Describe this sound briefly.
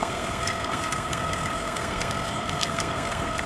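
Small metallic clicks and taps of metal parts being handled at a motorcycle's front axle and brake caliper.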